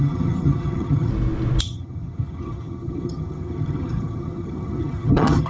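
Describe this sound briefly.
Plastic light switch being handled against a plastic junction box while it is wired.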